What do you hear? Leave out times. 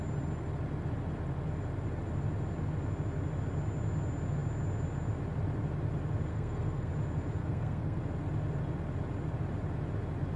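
Heavy truck's diesel engine idling steadily, a low drone heard from inside the cab.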